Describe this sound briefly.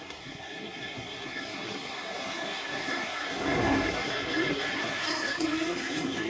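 EWS Class 66 diesel-electric freight locomotive (EMD two-stroke V12) passing slowly at close range.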